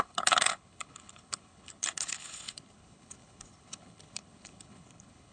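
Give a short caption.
LEGO plastic bricks clicking and snapping together as they are assembled by hand: irregular sharp clicks.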